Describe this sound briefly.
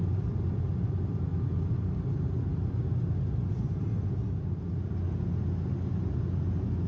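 Steady cabin roar of an Embraer E190 in the climb after takeoff, its GE CF34 turbofans and the airflow giving an even, heavy low rumble with a steady low hum.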